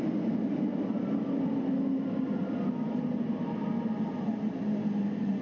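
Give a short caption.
Subway train running between stations, heard from on board: a steady rumble of wheels on rail with faint whining tones from the drive.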